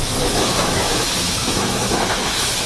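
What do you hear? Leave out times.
Cubed beef steak sizzling on a hot flat-top griddle while a handheld butane blowtorch hisses over it, searing the meat.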